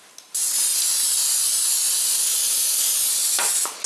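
Aerosol can of PAM nonstick cooking spray hissing in one continuous spray onto a baking sheet, about three seconds long, starting and stopping abruptly.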